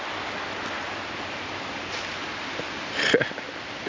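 Steady rushing hiss of river water flowing over a shallow rocky riffle, with one short sharp sound a little past three seconds in.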